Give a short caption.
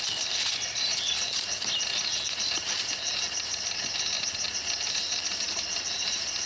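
Forest ambience: a steady high-pitched chorus of insects with a fast pulsing trill, occasional bird chirps, and a few scattered faint clicks and knocks.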